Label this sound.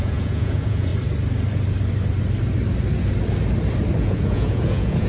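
freight train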